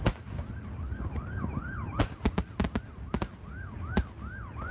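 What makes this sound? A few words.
siren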